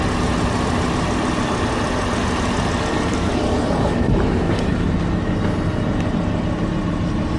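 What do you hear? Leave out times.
2008 Volvo 40 Series inline five-cylinder petrol engine idling steadily.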